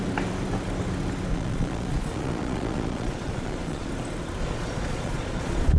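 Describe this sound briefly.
Aa lava flow advancing against a car, with flames at the car's front end, giving a steady noise.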